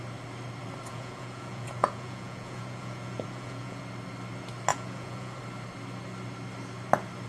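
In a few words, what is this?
glue bottle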